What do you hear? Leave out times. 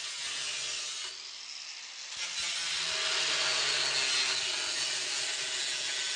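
A handheld power tool cutting through the steel window frame of a pickup truck door, running in several long passes broken by short pauses.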